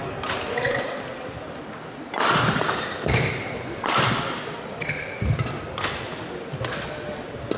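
Badminton rally: rackets striking a shuttlecock in a series of sharp cracks, the three loudest a little under a second apart about two and a half seconds in, with fainter hits before and after.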